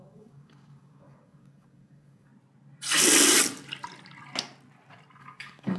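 Flush valve of an older URC urinal flushing: a sudden rush of water about three seconds in, loud for under a second and then dying away. A few sharp knocks follow near the end.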